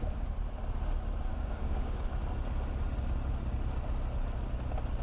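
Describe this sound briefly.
Adventure motorcycle riding along a dirt road: a steady, unbroken engine drone with rumble from the tyres and the rush of air.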